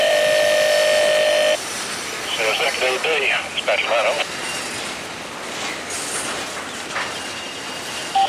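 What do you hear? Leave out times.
Intermodal freight train's cars rolling past on a curve, steel wheels squealing with thin, steady high tones over the rumble of the cars.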